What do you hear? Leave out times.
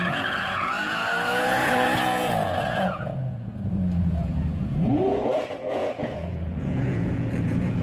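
Maserati GranTurismo's V8 revving up and down over and over as the car drifts.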